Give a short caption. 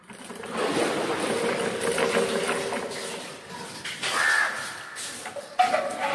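A bucket hauled up an open well by rope over an overhead pulley.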